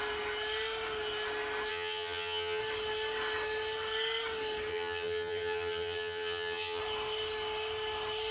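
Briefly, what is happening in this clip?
A 12 V AutoGrandpa handheld car vacuum cleaner is switched on with a click.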